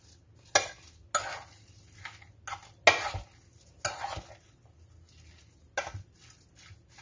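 Hand picking through raw seasoned beef in a stainless steel bowl: a string of short, irregular rustling and squishing sounds, about eight louder ones among fainter ones.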